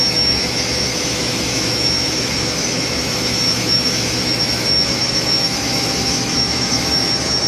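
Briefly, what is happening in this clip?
A 30B universal grinder with dust removal running steadily while grinding dried garlic into 60-mesh powder: a loud, continuous machine noise with a high whine held throughout.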